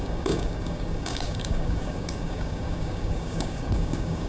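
Handling noise as a neckband earphone and its cable are lifted out of a box's packaging tray: a few sharp clicks and taps, the sharpest about half a second in, over soft low rubbing.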